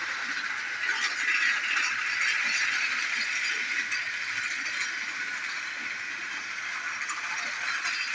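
Motorized toy train running on plastic track: a steady whir from its small motor and gears, with light clicking from the wheels on the track.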